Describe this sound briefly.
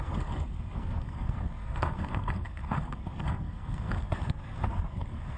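Strong gusty wind buffeting a camera riding on a flying kite, a loud low rushing and rumbling that swells and eases with the gusts, with many quick flutters through it.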